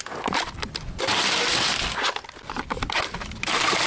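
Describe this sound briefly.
Stacked Pringles potato crisps tip out of their tubes onto a metal tray with quick clicks and clatter.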